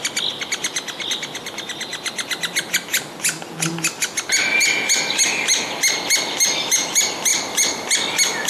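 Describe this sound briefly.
Three-toed woodpecker nestling begging from inside the nest hole to be fed.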